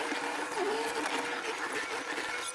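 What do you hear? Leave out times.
Case TV450 skid steer working, its engine and hydraulics running with a wavering whine.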